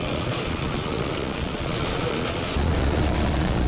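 Beef steak sizzling faintly on a hot barbecue grill grate as sauce is brushed onto it. About three seconds in, the sizzle stops and a low steady hum takes over.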